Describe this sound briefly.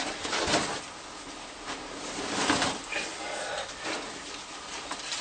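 Stones and loose soil being scraped, shifted and knocked against each other by hand, with scuffing footsteps on the cave floor.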